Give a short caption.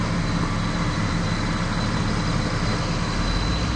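Heavy diesel engines of a John Deere farm tractor and a MAN truck running steadily at a constant pitch.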